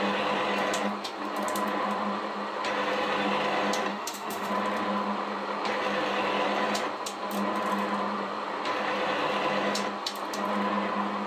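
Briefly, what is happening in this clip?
Elliott metal shaper running on a 13-inch stroke, its tool planing the edge of angle iron plate.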